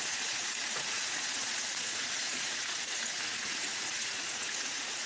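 Raw meatballs sizzling in hot oil in a frying pan: a steady hiss with scattered small crackles.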